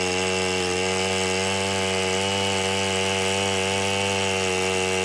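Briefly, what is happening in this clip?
Neotec 8105 chainsaw, mounted in a chainsaw mill, running at full throttle while ripping lengthwise through a log.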